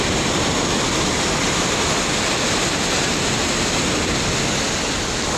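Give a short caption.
Small surf breaking on a sandy beach, with foamy wash running up the sand close by.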